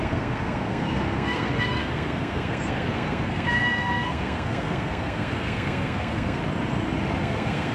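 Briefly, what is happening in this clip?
Busy street traffic: minibus, truck and motorcycle engines running in a steady din.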